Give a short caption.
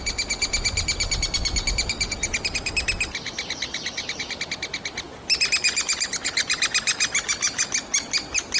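Eurasian three-toed woodpecker nestlings begging for food from the nest cavity.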